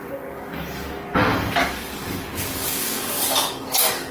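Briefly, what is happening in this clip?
A window being unlatched and pushed open.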